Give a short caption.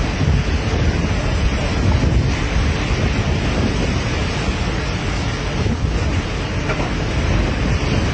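Steady wind buffeting the microphone over the rush of water from a moving destroyer's bow wave and wake.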